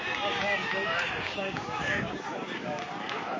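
Several voices shouting and calling out at once from rugby players and sideline spectators, overlapping so that no single word stands out.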